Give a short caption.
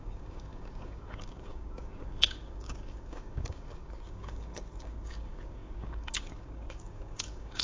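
A person chewing and biting into crispy fried food, with irregular sharp crunches and clicks throughout.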